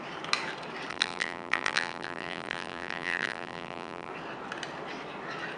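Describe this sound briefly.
Metal spoon stirring liquid in a ceramic bowl.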